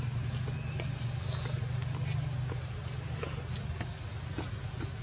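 A steady low engine drone, like a vehicle running in the background, easing off slightly near the end, with faint scattered clicks over it.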